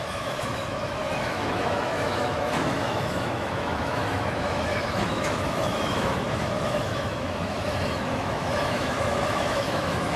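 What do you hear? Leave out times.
Nathan K5HL five-chime air horn on a GE ET44AH freight locomotive sounding for a grade crossing.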